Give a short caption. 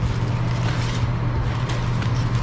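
Steady low mechanical hum.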